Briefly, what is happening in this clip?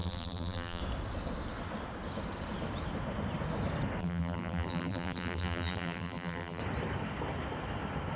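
Steam-hauled train approaching from a distance: a steady rumble that grows slowly louder. Small birds sing short, rapid high trills several times over it.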